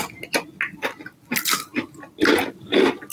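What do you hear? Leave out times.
Blue Takis rolled tortilla chips being bitten and chewed close to the microphone: an irregular run of short, sharp crunches.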